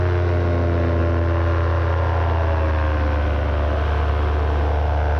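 Paramotor engine and propeller running steadily in flight, a loud drone with a slight dip in pitch about halfway through.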